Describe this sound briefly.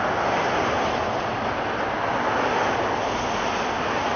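Street ambience with road traffic: cars running along the street with a steady wash of traffic noise and a low engine hum.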